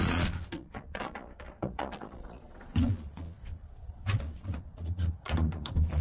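Knocks, clicks and thumps of a man shifting on the plywood floor of a pickup bed under a camper shell and handling a cordless drill, with one sharp knock about two and a half seconds in.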